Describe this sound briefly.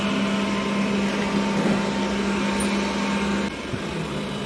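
Xiaomi Mi Robot Vacuum running: the steady whir of its suction fan and brushes over a constant low hum.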